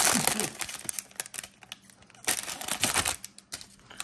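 Foil trading-card pack being torn and crinkled open, then a run of sharp clicks and crackles as the cards are pulled out and handled. A short laugh at the start.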